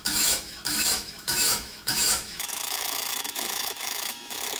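Coarse 120-grit Lansky sharpening hone rasping back and forth along a chef's knife edge under heavy pressure, grinding metal off to reprofile the edge. The strokes come about every two-thirds of a second at first and run together after about two and a half seconds.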